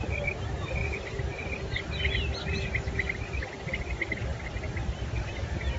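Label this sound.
bird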